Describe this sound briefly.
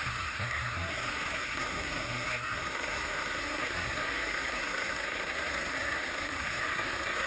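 Kart engine heard from the kart itself while lapping a wet track.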